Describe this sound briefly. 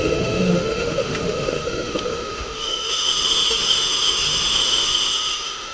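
Scuba diver breathing through a regulator.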